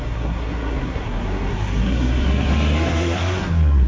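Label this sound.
motor vehicle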